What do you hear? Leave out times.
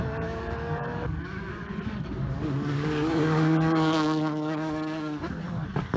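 Rally car engines at full throttle, several cars in turn.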